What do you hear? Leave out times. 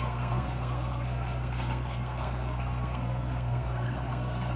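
Heavy diesel machinery running steadily with a low engine hum.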